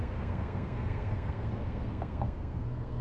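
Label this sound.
car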